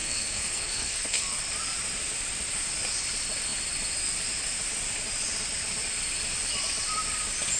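Steady, high-pitched hiss of a rainforest insect chorus, with a couple of faint short calls about a second in and near the end.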